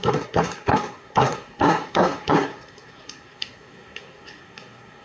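Pestle pounding ginger and garlic in a mortar: about eight heavy strikes, roughly three a second, then a few light taps.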